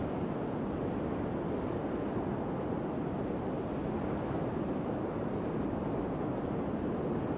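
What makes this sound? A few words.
wind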